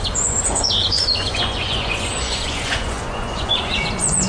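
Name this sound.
cooking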